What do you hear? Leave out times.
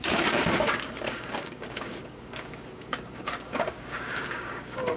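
Crinkling and rustling of a paper bag of powdered sugar being handled.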